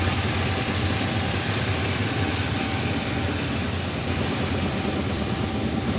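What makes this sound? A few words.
diesel locomotive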